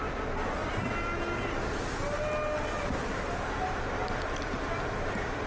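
Steady field ambience of an outdoor soccer game, with faint, distant player calls about half a second in.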